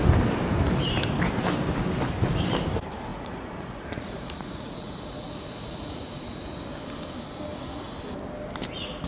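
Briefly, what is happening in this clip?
Wind buffeting the microphone: a rough, low rumbling noise with scattered small knocks.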